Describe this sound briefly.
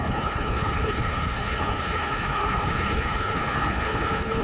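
A mini sprint race car's engine running hard at high revs, heard from inside the car.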